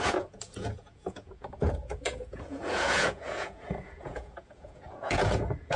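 Tim Holtz rotary paper trimmer being slid out of its cardboard box: several short bouts of scraping and rubbing against the cardboard, with a few light knocks between them.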